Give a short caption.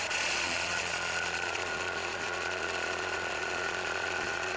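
Vehicle engine running steadily while driving, heard from inside a car's cabin.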